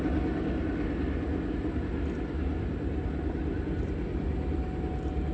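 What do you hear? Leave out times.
Diesel-hauled passenger excursion train running by with a steady low rumble of engines and wheels on rail.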